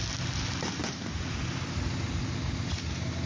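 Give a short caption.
Aerial fireworks bursting in the sky.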